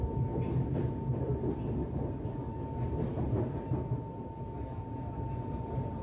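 Kawasaki C151 metro train heard from inside the carriage, running between stations. The wheels rumble on the track with scattered rattles, over a steady high whine.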